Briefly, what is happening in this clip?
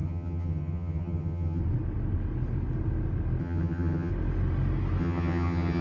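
Car engine and tyre noise heard from inside the cabin while driving steadily along a road.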